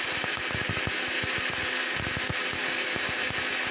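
Electric mixer grinder running at full speed, dry-grinding dried red chillies and coriander seeds to a powder in its steel jar, with a steady motor sound and a constant rattle of the hard pieces against the jar.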